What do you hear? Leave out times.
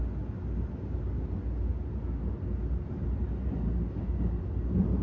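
Running noise inside a Keikyu 1000-series train car with Toyo IGBT-VVVF control: a steady rumble of wheels on track under a constant motor hum. There are a few knocks.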